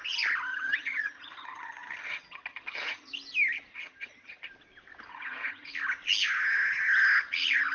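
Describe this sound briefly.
Satin bowerbird giving a run of squeaks, squelches and short whistles: quick, gliding, chattering notes.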